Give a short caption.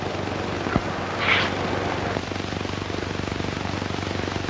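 Car engine starting and revving up, its pitch rising as the car pulls away.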